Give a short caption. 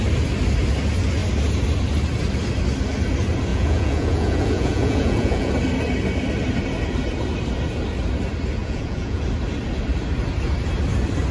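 Freight cars of a CSX manifest train rolling past close by: a steady, loud rumble and clatter of steel wheels on the rails.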